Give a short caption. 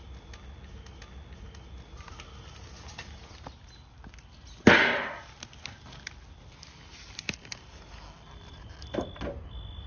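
Outdoor background with crickets chirping in short regular pulses and scattered sharp clicks.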